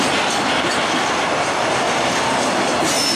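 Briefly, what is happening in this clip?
JR Freight container flatcars rolling past, wheels clattering over rail joints in repeating groups.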